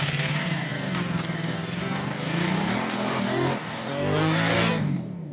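Motorcycle engine running under way, its pitch climbing as it accelerates and then falling sharply about four and a half seconds in.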